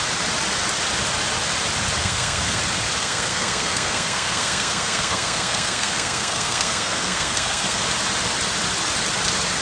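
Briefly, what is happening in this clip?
Steady rain falling on a flooded yard, an even hiss of drops on standing water, grass and a wooden deck.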